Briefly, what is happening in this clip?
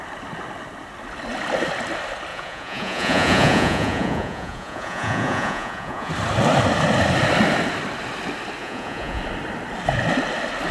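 Small sea waves washing up onto a sandy beach.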